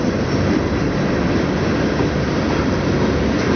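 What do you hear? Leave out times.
CN diesel freight locomotive passing close by.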